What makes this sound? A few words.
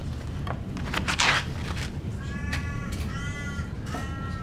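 crow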